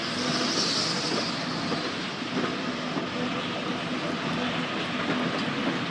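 HO-scale model freight train of tank wagons rolling along the track: a steady rolling noise, with a brief hiss about half a second in.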